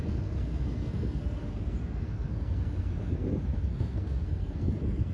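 BNSF double-stack intermodal train rolling past, its well cars' steel wheels on the rails making a loud, steady rumble.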